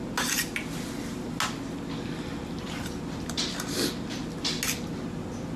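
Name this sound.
tableware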